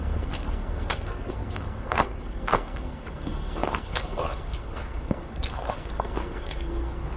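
Close-miked eating sounds of a person chewing a mouthful of rice and dry fish chutney: repeated wet smacks and crisp clicks of chewing, a few louder ones near the middle.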